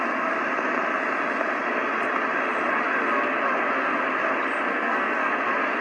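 CB radio receiver on channel 28 hissing with steady static between transmissions, a thin hiss cut off at the low and high ends as it comes through the radio's speaker.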